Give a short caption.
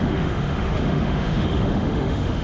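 Motorcycle engine running at a steady cruise, a continuous low drone mixed with wind and road noise.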